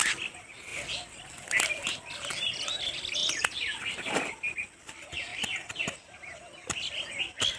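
Small birds chirping and twittering, with scattered sharp clicks among them.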